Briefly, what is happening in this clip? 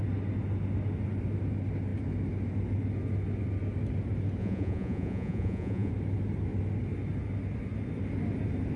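Cabin drone of an ATR 72-600 turboprop in cruise: its Pratt & Whitney PW127 engine and six-bladed propeller give a loud, steady low hum with an even rushing noise over it.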